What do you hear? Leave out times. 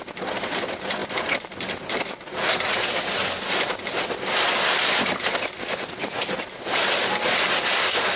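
Car heard from inside the cabin on an ice track.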